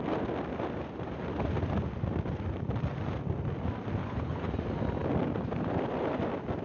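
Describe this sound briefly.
Wind buffeting the microphone of a moving motorcycle: a steady, loud rushing rumble mixed with road noise.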